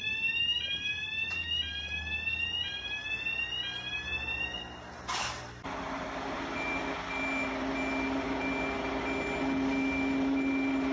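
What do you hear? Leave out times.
Fire station bay-door warning tones.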